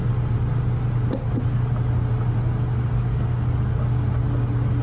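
A steady low hum, with two light clicks about one and a half seconds in.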